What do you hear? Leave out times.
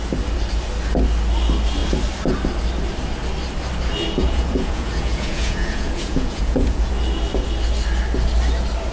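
Red dry-erase marker writing on a whiteboard in short, irregular strokes, over a steady low room hum.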